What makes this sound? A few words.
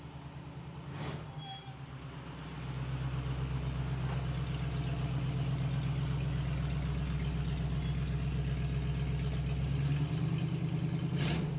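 truck engine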